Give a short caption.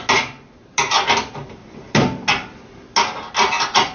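Screwdriver tightening a bolt in a galvanized sheet-steel feeder pan, fixing the anti-waste ring in place.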